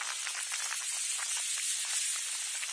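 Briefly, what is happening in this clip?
Steady outdoor hiss with many faint crackles and ticks throughout.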